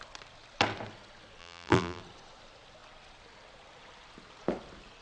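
Three sharp, separate knocks, about a second in, about two seconds in and near the end, over a faint steady hiss.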